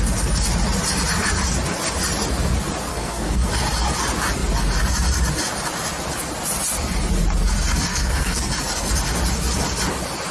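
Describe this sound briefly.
Paintbrush bristles rubbing oil paint onto textured canvas in short, irregular strokes, with a low rumble underneath.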